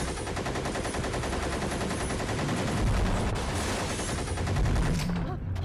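Automatic gunfire: one long, rapid, unbroken burst that stops about five seconds in.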